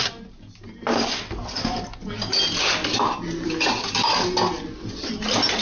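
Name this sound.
power tool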